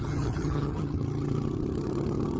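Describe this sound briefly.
2015 SSR 125cc pit bike's single-cylinder four-stroke engine running hard under throttle, its pitch rising and falling.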